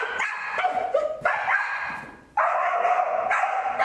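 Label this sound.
dog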